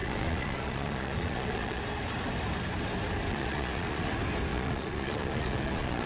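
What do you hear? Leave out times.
Long freight train of hopper wagons and container cars rolling past, a steady rumble of wagons on the track with faint wheel clatter.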